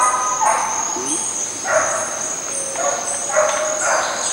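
Hunting dogs giving tongue in about five short, separate barks and bays, spaced irregularly, while cold trailing: working an old scent line of an agouti.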